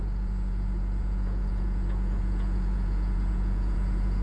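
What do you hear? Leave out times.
Ford F-650 box truck's engine idling steadily, a low even drone that grows slowly louder.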